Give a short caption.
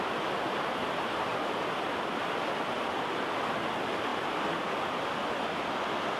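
Whitewater of the South Fork Snoqualmie River rushing over and between boulders below the falls, a steady, unbroken rush of water.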